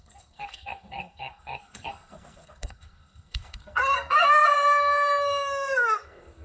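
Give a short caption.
Chickens clucking in quick runs of short notes.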